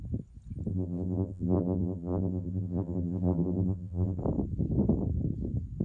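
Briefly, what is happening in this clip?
Wind buffeting the microphone in gusts.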